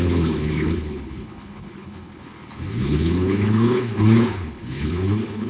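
Small Suzuki 4x4's engine pulling steadily, then easing off about a second in. Later it revs up and down several times while crawling through mud.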